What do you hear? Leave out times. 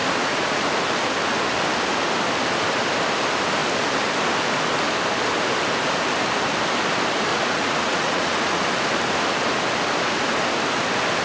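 Fast, shallow mountain stream rushing over rocks.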